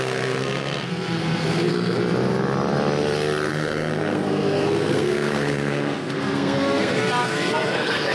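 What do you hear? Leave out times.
A pack of small racing motorcycles revving up and down through the corners, several engines overlapping, their pitch rising and falling as they brake and accelerate.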